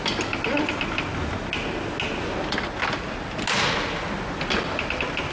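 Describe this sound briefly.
Model of Thimonnier's chain-stitch sewing machine being worked, its mechanism making irregular clicks and knocks.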